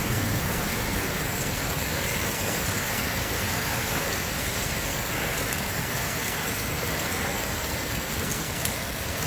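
Steady rain from a strong thunderstorm: an even hiss with the ticks of individual drops.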